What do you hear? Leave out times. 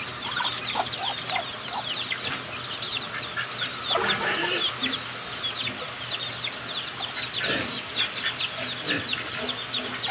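A flock of poultry calling all at once.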